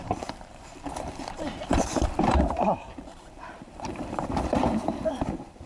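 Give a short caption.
Scuffing, rustling and scattered knocks as a fallen dirt bike is handled and dragged on a rocky, brushy slope.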